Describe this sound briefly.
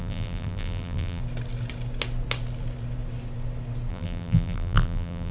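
Small scattered clicks and light taps from handling the fishing reel's crank handle and small hand tools, over a steady low hum.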